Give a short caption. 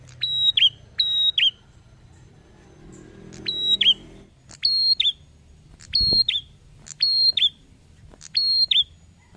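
Caged tailorbird calling loudly and insistently: sharp, high single notes that drop slightly in pitch, repeated over and over, mostly in quick pairs and threes with short gaps between.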